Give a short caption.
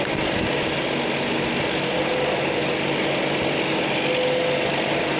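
An engine running steadily, a low even hum that holds one speed with no revving, with a few faint knocks now and then.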